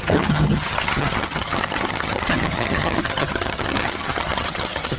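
Rain falling, a steady patter of many small drop ticks, with a few low thumps near the start.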